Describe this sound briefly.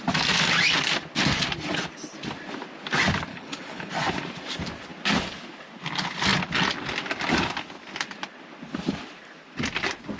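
Irregular rustling, scraping and knocks of bedding and tote bags being handled and set down.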